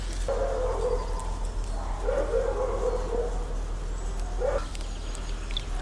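An animal calling in the background in three low, steady notes: a short one, a longer one, then a very brief one.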